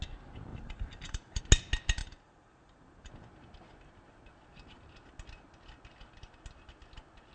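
Small metal clicks and clinks of bolts being fitted and finger-tightened into a Bell & Gossett Series 80 pump's motor bracket. A busy run of clicks comes in the first two seconds, the sharpest near the end of that run, followed by faint scattered ticks.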